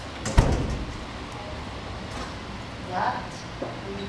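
A single sharp thump about half a second in, ringing briefly in a large hall, followed by a short burst of voice near the end.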